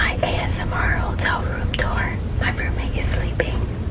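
A woman whispering in short phrases with brief pauses.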